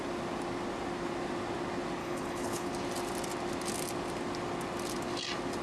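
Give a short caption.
A steady mechanical hum with a constant mid-pitched tone, unchanging throughout.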